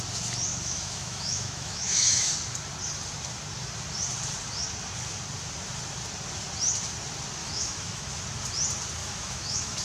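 A bird chirping, short high notes about once a second, with one louder, harsher call about two and a half seconds in, over a steady low hum.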